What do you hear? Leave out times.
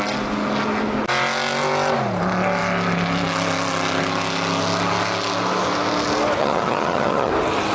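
Several 1960s racing-car engines at full throttle, cars passing one after another. The engine notes climb through each gear and drop sharply at the upshifts, with more than one car heard at once.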